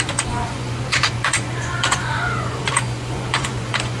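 Typing on a computer keyboard: about a dozen light, irregularly spaced key clicks, over a steady low hum.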